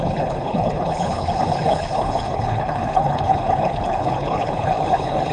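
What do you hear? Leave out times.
Scuba breathing heard underwater through a camera housing.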